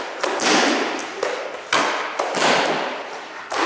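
Taekwondo kicks smacking hand-held paddle kick targets, about seven sharp slaps at uneven spacing, each with a short echo off the hall's walls.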